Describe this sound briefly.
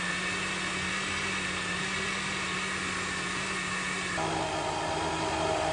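Electric countertop blender running steadily, puréeing bell peppers with liquid in its glass jug.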